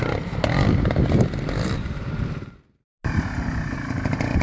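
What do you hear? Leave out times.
Beta trials motorcycle engine revving in short bursts as the bike climbs over rocks.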